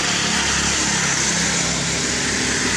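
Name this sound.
traffic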